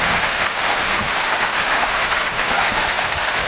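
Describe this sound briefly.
Heavy storm rain pouring steadily, with wind buffeting the microphone in irregular gusts.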